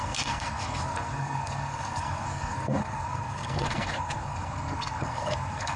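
Kitchen knife cutting through raw chicken joints on a wooden cutting board: a few scattered soft clicks and knocks, the loudest a little past two and a half seconds in, over a low steady background hum.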